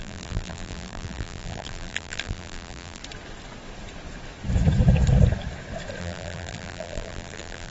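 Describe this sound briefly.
Underwater ambience heard through a camera underwater.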